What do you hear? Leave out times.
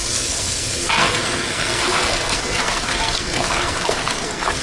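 Tap water gushing over pork offal in a stainless steel sink as it is washed, with splashing and the odd clatter of handling.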